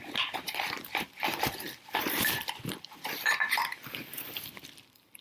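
Bubble wrap and a cardboard sleeve crinkling and rustling as a ceramic dish is unwrapped by hand, with a louder crackle about two and a half seconds in.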